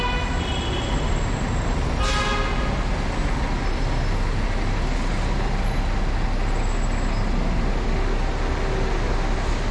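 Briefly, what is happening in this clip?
Steady rumble of slow road traffic behind a city bus in a covered underpass.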